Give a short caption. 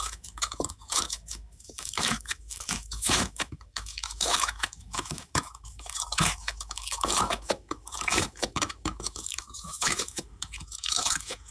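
Glossy slime mixed with clay being squished and pulled by hand, making sticky crackling clicks and pops.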